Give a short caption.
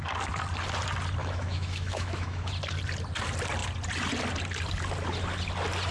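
Water splashing and lapping in the shallows in many small, irregular splashes, over a steady low hum.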